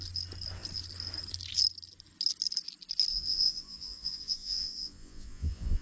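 An insect trilling in a high, pulsing buzz. It breaks off briefly about one and a half seconds in and stops about four and a half seconds in. A few low thumps come near the end.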